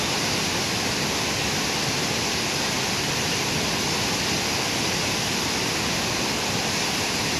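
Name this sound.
river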